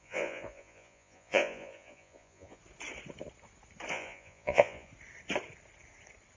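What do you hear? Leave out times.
Dry bamboo stems and leaves rustling, cracking and snapping in short separate bursts as someone pushes and climbs through a bamboo thicket.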